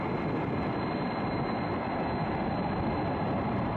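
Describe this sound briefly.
Boeing 747-400F taxiing, its four turbofan jet engines at taxi power: a loud, steady rumble.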